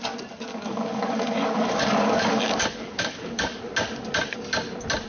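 Hammer blows driving a hot square iron bar into a wooden ox-yoke beam to burn and square a hole for the staple, a steady run of about three blows a second through the second half. At the very start, a single ringing strike of metal on the anvil.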